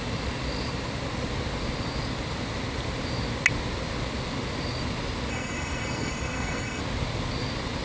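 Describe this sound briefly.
Outdoor dusk ambience.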